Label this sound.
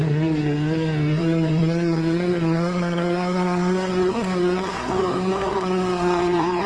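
diesel truck engine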